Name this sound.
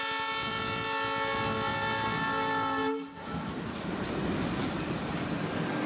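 train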